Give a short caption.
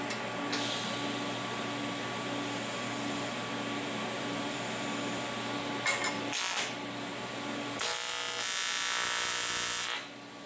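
AC TIG arc buzzing on 7075 aluminum as the seam is spot-welded.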